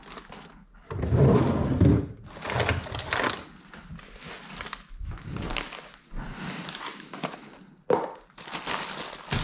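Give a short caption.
Plastic food packaging crinkling and rustling as it is handled, broken by several thunks.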